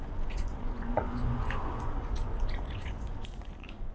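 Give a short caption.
Shiba Inu biting and chewing a dried meat-stick treat.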